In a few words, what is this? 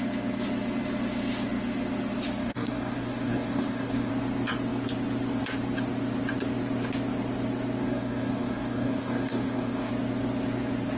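bumper clips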